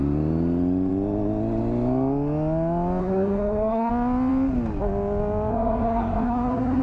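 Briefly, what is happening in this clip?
Honda CBR600RR inline-four through a Hotbodies Stinger slip-on exhaust, under way. Revs rise and drop at upshifts.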